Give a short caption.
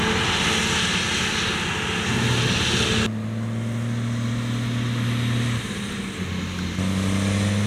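A Claas Lexion 600 TT combine harvester runs under load cutting oilseed rape, a dense, steady machine noise.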